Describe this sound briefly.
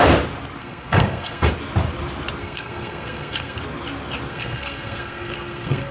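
Knocks and taps of small objects handled on a workbench.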